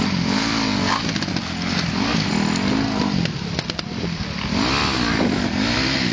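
Motorcycle engine revving up and down over and over, its pitch rising and falling about every second and a half, with a few short clicks around the middle.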